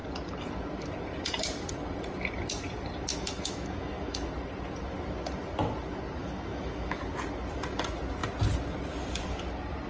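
Scattered light clicks and small knocks of ice cubes in a glass and a plastic milk jug being handled, over a faint steady hiss. A slightly heavier knock comes about five and a half seconds in.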